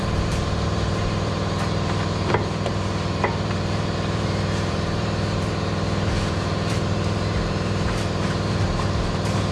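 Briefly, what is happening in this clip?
Steady low machine hum with a few faint clicks and knocks on top.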